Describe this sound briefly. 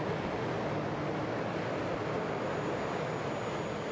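Avro Vulcan's Olympus turbojet engines running at full power on a ground run.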